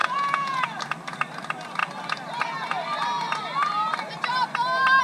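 Several high-pitched young voices shouting and calling out from the ballpark, overlapping, with scattered sharp claps; a long held call begins near the end.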